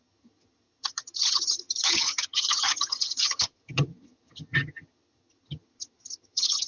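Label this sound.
card pack wrapper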